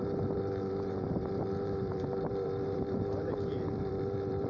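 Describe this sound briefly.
Small outboard motor pushing a sailboat along, running steadily with one unchanging note, with wind on the microphone.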